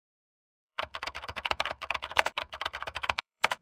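Rapid typing on a computer keyboard: a quick run of keystrokes starting about a second in, a short pause, then a few last keys near the end.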